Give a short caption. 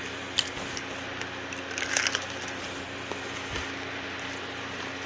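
A steady low hum.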